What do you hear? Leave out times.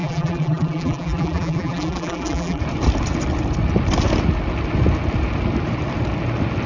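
E-bike riding along a paved street: steady road and wind rush with a faint steady hum, broken by a few brief clicks.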